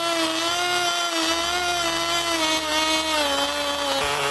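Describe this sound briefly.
Small two-stroke nitro glow engine from a 1/16 RC buggy running at high revs, a high, buzzing note that wavers.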